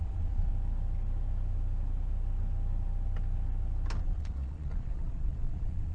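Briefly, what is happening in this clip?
Sailboat's engine running steadily in gear, pushing the boat against the spring line to hold it alongside the dock.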